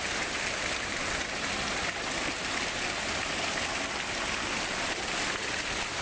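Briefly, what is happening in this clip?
Thin streams of water pouring out of concrete culvert pipes and splashing onto rocks below, a steady rushing and splashing. The flow is much reduced.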